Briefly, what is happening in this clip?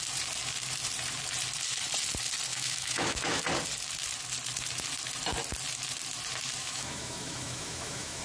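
Fried rice sizzling in a hot pan while it is stirred, with soy sauce just added, and the stirring utensil clicking and knocking against the pan.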